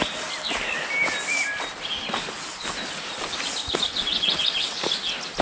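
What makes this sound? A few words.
footsteps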